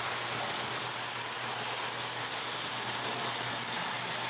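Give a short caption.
Prewar Lionel O-gauge tinplate trains running steadily around three-rail track: the continuous mechanical noise of their motors and wheels on the rails, with a steady low hum beneath.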